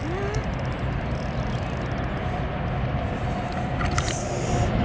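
Steady low outdoor rumble, with a faint steady hum coming in about three seconds in and a brief run of clicks about four seconds in.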